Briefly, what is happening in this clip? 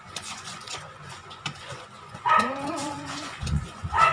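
A small dog barking in quick runs of three to five short yaps, several times over. Under it, faint clicks and scraping of a wire whisk stirring batter in a stainless steel bowl.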